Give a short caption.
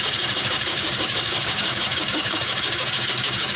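Homemade motor-driven saw built from car parts cutting through clamped softwood beams.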